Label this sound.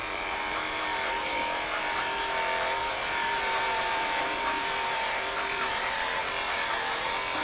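pet clippers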